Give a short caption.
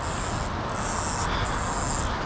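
Daiwa Luvias 2004 spinning reel working under load against a hooked kingfish on ultralight tackle, giving short irregular rasps over a steady low rumble.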